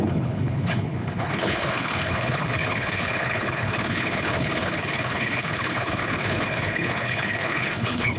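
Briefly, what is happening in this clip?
HIGHTEX computerised (CNC) pattern sewing machine stitching through a braided rope dog leash to close its loop.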